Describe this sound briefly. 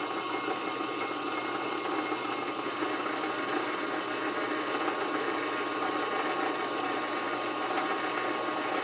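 A few clunks as the metal lathe's speed is changed by hand.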